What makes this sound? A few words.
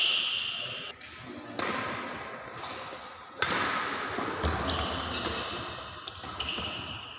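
badminton racket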